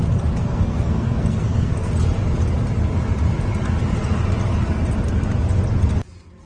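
Heavy truck driving on a highway, heard from inside the cab: a steady, loud low engine drone mixed with road noise. It cuts off suddenly about six seconds in, leaving a much quieter background.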